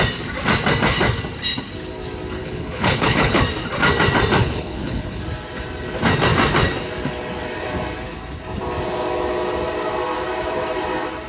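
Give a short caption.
Amtrak Silver Star passenger train passing over a railroad diamond crossing.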